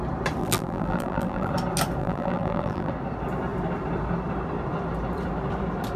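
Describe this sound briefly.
Steady in-flight roar of a Boeing 777-300ER airliner as heard inside its lavatory, with scattered light clicks and knocks as compartments and a drawer are opened and handled.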